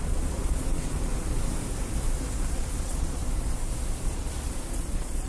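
Steady, loud hiss of rendered Wagyu fat sizzling on a flat-top griddle at about 400 to 450 degrees, ready for a quick sear.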